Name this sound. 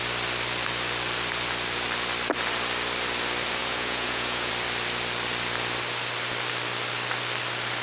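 electrical hum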